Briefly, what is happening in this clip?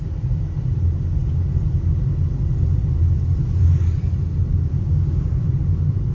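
Steady low rumble of a car's engine and tyres on the road, heard from inside the moving car, with a few faint brief swishes of other traffic going by.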